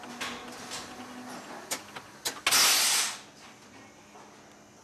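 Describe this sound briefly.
Flat knitting machine at work: irregular sharp clacks and knocks from the needles and carriage.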